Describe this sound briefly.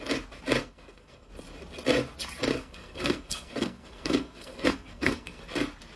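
Crushed ice being chewed.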